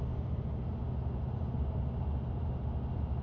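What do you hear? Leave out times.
Mercedes-Benz Citaro C2 LE bus's diesel engine and ZF Ecolife automatic gearbox running steadily at cruise, heard from the rear seats inside the cabin, with an even engine drone and no change in pitch.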